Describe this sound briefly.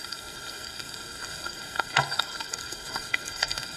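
An animal's footsteps in dry leaf litter: faint scattered crackles and twig snaps.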